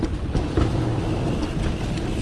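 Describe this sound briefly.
Mountain bike rolling over a dirt singletrack trail: steady tyre rumble and rattling from the bike.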